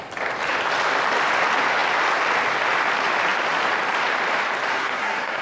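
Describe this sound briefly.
Audience applause at a snooker match.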